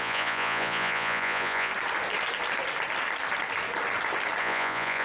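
Audience applause: many people clapping together, dense and steady.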